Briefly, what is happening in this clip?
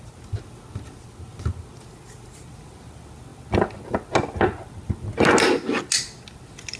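Metal garlic press clicking and clattering as it is loaded with play dough and picked up, its metal handles and hinge knocking together.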